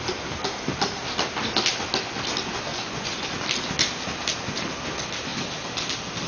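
Hoofbeats of a pinto mare moving over the soft dirt footing of an indoor arena: an irregular run of light clicks and dull knocks, a few of them sharper.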